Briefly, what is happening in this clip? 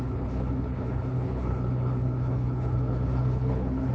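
Electric rack railcar Beh 2/4 no. 72 running uphill on the rack.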